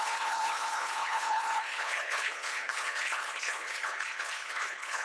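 Small audience applauding with hand claps, while one person holds a long high cheer over it that stops about two seconds in.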